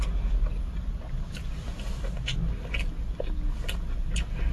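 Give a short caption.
Close-up eating sounds: a person chewing pork bulgogi wrapped in cabbage leaves, with many small scattered mouth clicks.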